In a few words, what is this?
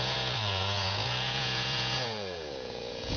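chainsaw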